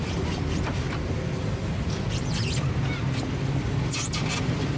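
Outboard motor running steadily, pushing a small aluminium boat along, with a couple of brief high-pitched sounds about two and a half and four seconds in.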